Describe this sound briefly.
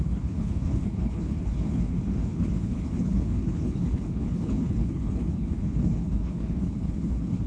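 Steady cabin noise inside a Boeing 737-200 in flight: the roar of its JT8D turbofan engines and the airflow over the fuselage, with a low hum underneath.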